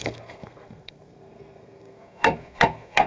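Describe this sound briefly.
An axe, held short near its head, chopping out a cog notch in a log: sharp blows into the wood in six quick runs of about seven to twelve strikes each, with short pauses between the runs.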